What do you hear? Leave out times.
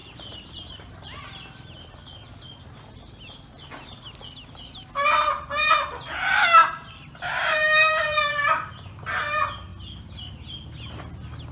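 Ducklings peeping in a steady run of small high chirps. Chickens call over them.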